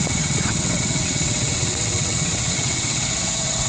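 A steady low mechanical hum, like an engine running evenly, under a steady high-pitched hiss.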